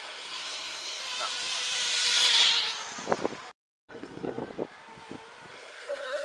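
Zip-line pulley running along a steel cable: a hissing whir with a faint steady whine that grows louder for about three seconds as the rider comes in, then fades. The sound cuts out briefly about three seconds in.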